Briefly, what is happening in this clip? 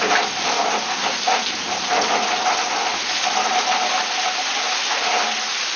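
Heavy thunderstorm rain pouring steadily onto foliage and a wet surface, an even, dense hiss.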